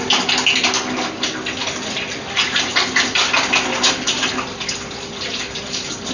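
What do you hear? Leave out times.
Hands being washed under a running tap in a stainless steel sink.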